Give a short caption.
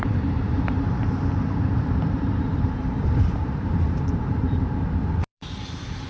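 Road and engine noise inside the cabin of a moving Mahindra XUV700: a steady low rumble.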